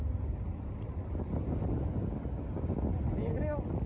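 Steady low rumble of road traffic along a busy city street, with a voice speaking briefly near the end.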